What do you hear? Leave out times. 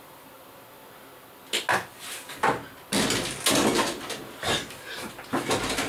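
An interior door being pushed, swung and struck.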